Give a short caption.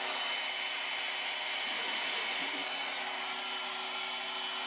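Bosch Colt palm router on a CNC Mogul machine, its quarter-inch two-flute bit milling pockets in bamboo board: a steady high motor whine over cutting noise.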